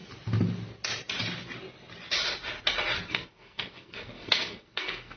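Handling noise from a plastic and rubber headlamp being turned over on a wooden table: irregular light knocks, clicks and rubbing, with a soft thump about half a second in.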